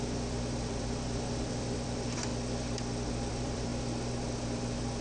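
Steady low hum with an even hiss, and two faint clicks about halfway through.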